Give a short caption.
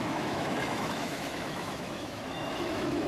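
A double-stack container freight train rolling past at steady speed, its wheels rumbling and clattering on the rails without a break.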